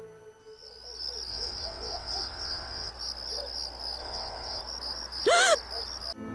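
Crickets chirping in a steady pulsing rhythm, about three chirps a second, over a faint low hum. About five seconds in, a woman gives a short, loud, high-pitched cry, like a startled scream, and the crickets then cut off.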